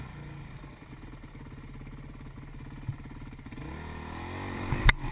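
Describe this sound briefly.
Dirt bike engine running on a rough trail, heard from an on-board camera, its pitch rising and falling with the throttle. Several sharp knocks cut through it.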